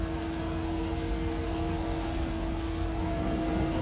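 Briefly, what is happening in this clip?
Concrete mixer truck running.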